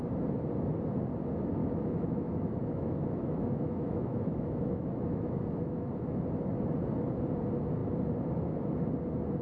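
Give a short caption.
Airbus A320 cabin noise during the climb after takeoff: the steady low roar of the engines and rushing air, heard from a window seat over the wing, with a faint steady hum on top.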